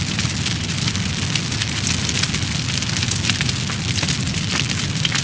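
Fire burning: a steady low rumble under many quick crackles and pops, with two louder pops about three and a half and five seconds in.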